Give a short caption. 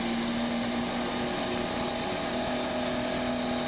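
Super stock pulling tractor's turbocharged diesel engine running hard under load while hauling a weight-transfer sled.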